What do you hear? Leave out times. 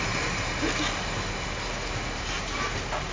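Mendip Rail box wagons rolling past, a steady rumble of wheels on the rails with a few sharp clicks and knocks.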